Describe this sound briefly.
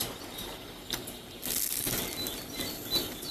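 Scattered light clicks, taps and short rustles of eating at a table: wooden skewers and small metal cups being handled on a wooden serving board, at irregular intervals. A faint steady high tone lies underneath.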